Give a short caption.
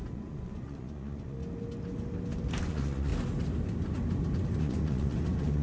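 Airbus A330 cabin noise while rolling on the ground after landing.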